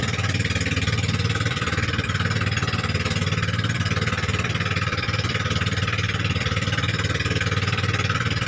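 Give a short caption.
Engine of a motorized outrigger boat (bangka) running steadily while underway.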